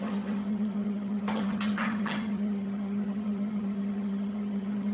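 Steady electrical hum of a MIG welder standing ready, with a few light clicks and taps of steel between about one and a half and two and a half seconds in, while the torch is set against the workpiece before the arc is struck.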